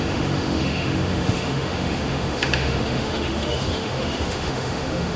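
Ambient noise with small birds chirping repeatedly in the background over a steady low rumble, and a couple of faint clicks.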